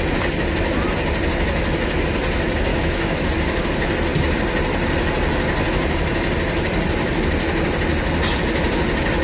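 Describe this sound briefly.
Steady engine and road noise inside a city bus under way.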